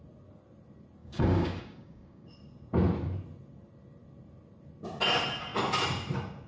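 Kitchen cupboard doors being shut: two sharp knocks about a second and a half apart, then a longer rattling clatter near the end.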